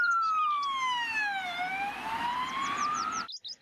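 Ambulance siren wailing: one slow falling-then-rising tone that cuts off suddenly about three and a half seconds in.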